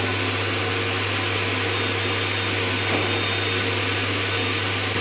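Suction motor of a screen-printing vacuum table running with a steady hiss and hum, drawing air through the holes in the bed to hold the paper flat. There is a faint click near the end.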